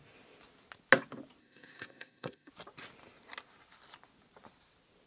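Paper handling: a cut-out image rustling and being rubbed and pressed flat onto a glued journal page, with scattered light taps and one sharp click about a second in.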